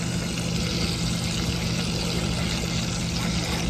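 Red chile sauce sizzling steadily as it drips through a mesh strainer into hot oil in a pot on a gas burner, the sauce frying. A low steady hum runs underneath.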